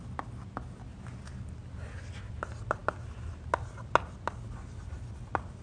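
Chalk writing on a chalkboard: an irregular run of sharp taps and light scratches as the letters are written.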